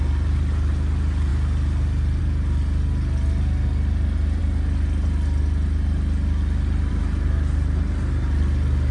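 ATV engine running steadily at low speed: a low, even drone that changes little.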